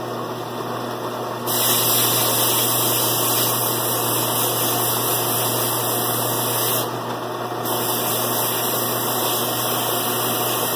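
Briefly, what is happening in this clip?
Ammco bench brake lathe running with a brake rotor spinning on its arbor, a steady motor hum under a bright hiss from sandpaper held against the spinning rotor faces to clear the metal shavings left by the cut. The hiss drops away briefly a few times.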